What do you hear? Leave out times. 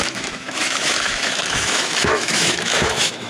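Hands and pliers working at a tight fitting on a Kubota RX303S mini excavator's return filter: a crinkling, scraping noise with scattered knocks.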